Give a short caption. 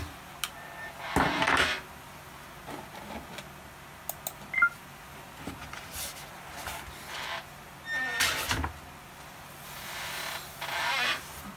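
A sharp click.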